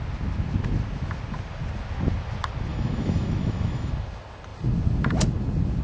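Wind buffeting the camera microphone: a steady low rumble that drops away briefly a little past four seconds in, with a couple of short sharp clicks.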